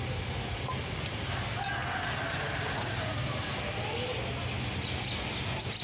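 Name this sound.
cooking pot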